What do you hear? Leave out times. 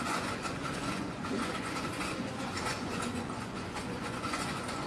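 Town street ambience: a steady mechanical drone with a persistent hum, and scattered clicks and knocks throughout.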